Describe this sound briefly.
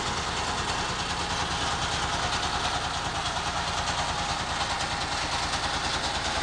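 A small wooden passenger boat's inboard engine running steadily while the boat is under way, with a rapid, even throb.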